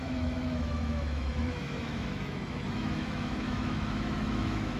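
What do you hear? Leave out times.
Bell B25 articulated dump truck's diesel engine pulling the truck, laden with stone, up a dirt ramp. It grows steadily louder as the truck approaches and passes close by, its engine note shifting as it works up the slope.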